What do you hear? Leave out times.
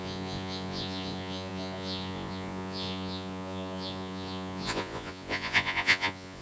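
Small birds chirping and twittering, with many short calls overlapping.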